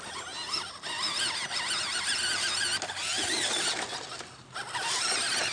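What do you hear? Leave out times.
Toy-grade RC truck's electric motor and gears whining, rising and falling in pitch as it speeds up and slows, mixed with the noise of its tyres scrabbling over rocks and dirt. The sound stops briefly a few times as the truck pauses.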